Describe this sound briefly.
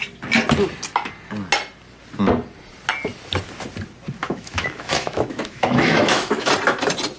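Clinks and clatter of dishes and cutlery handled on a cluttered kitchen table: many short, sharp knocks.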